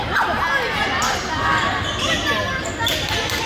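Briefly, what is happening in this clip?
Basketball dribbled on a hardwood gym floor during play, with voices of players and spectators echoing in the large hall.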